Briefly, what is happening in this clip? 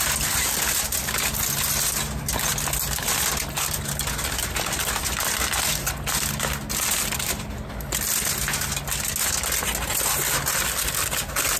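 Aluminium foil crinkling and crumpling as it is folded and pressed into a food packet, with many small crackles.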